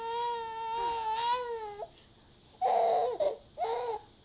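Baby's long, steady, cry-like wail for about two seconds, falling off at the end. After a short pause come two short laughing bursts: the infant's first laughs.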